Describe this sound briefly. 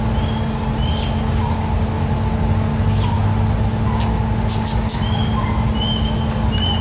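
Bulbuls calling, a caged decoy bird and a territorial wild one.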